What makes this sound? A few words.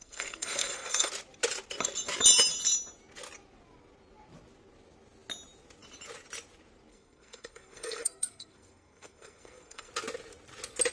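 drill bits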